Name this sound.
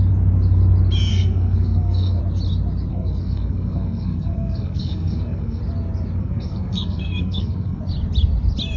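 honeybee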